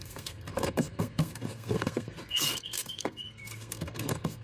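Brown paper packing tape being pulled and torn and pressed onto a cardboard box, with the flaps rustling and knocking: a run of short crackles and taps, a louder tearing rush about two and a half seconds in, and a few brief high squeaks just after it.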